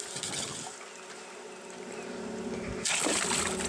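A bowfishing arrow shot from a compound bow, hitting the water with one short, sharp splash about three seconds in; the arrow has struck a gar. A faint steady hum runs underneath.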